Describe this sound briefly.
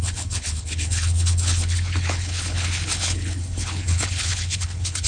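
Paper towel wet with rubbing alcohol rubbed back and forth over a small metal rearview-mirror mounting button, scrubbing off sticky old glue residue. A steady low hum runs underneath.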